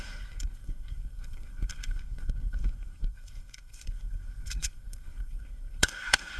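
Pistol shots: one just after the start, then two quick shots about a third of a second apart near the end. Between them there is a steady low rumble with a few faint, light ticks.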